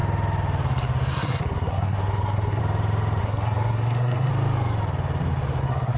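Yamaha R3's 321cc parallel-twin engine running steadily at low revs as the motorcycle pulls away from a stop and makes a slow, clutch-controlled U-turn. The revs rise a little and then ease off about four seconds in.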